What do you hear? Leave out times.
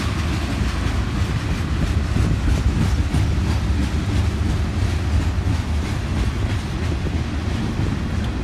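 Freight train rolling past: a steady low rumble of steel wheels on the rails, with a dense run of clicks as the cars go by.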